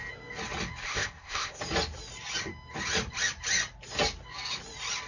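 A 1/24-scale RC micro crawler clambering over rocks: irregular scraping and rubbing of its soft comp pin tires and plastic chassis against the stone, where the front chassis rails catch on a rock and hang it up.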